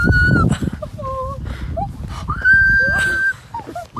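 High-pitched, drawn-out vocal calls from young women's voices: one long call held on a single note at the start, a shorter sliding cry about a second in, and a second long call held for nearly a second about three seconds in.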